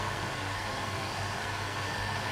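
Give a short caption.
Steady rushing air noise from a laser wheel-marking station, its air or fume extraction running while the laser burns the coating off the rim edge.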